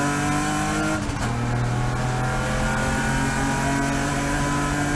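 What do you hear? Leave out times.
BMW E46 race car's engine heard from inside the cockpit at full throttle on track, revs climbing and dropping back with each upshift.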